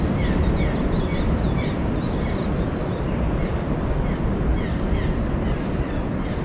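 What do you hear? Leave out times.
Dawn birdsong from coastal bush: many short, repeated chirps and calls from several birds.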